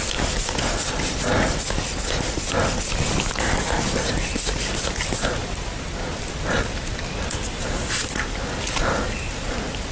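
Bicycle floor pump worked in quick, even strokes to inflate a punctured tyre, soft hissing clicks, growing fainter and more scattered about halfway through.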